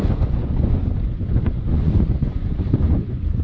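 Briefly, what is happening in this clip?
Wind buffeting the microphone in open air, a steady low rumble, with scattered small clicks and knocks throughout.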